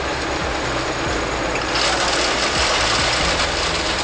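A hammer mill with a cyclone blower, driven by a 7.5 HP electric motor, running loud and steady with a low hum. About two seconds in, a harsher, louder grinding rush comes in as the hopper gate is opened and stone starts feeding into the hammers.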